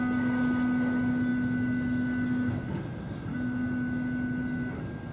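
Stepper motors of a scratch-built delta 3D printer whining steadily as the carriages drive to home, quiet with the motor current turned down. The whine stops about two and a half seconds in, then runs again for about a second and a half.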